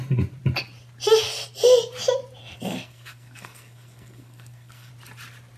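A toddler making several short, high-pitched wordless squeals and little voiced sounds, bunched in the first three seconds.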